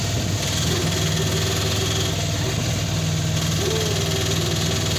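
Auto-rickshaw (tuk-tuk) engine running with a steady low hum, heard from inside the cabin.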